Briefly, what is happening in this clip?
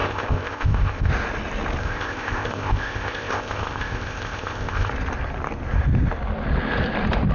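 Mountain bike rolling over dirt and loose gravel.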